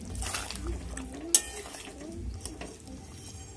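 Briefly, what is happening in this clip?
A metal spoon stirring a thick mutton and potato curry in a kadai, scraping and clinking against the pan.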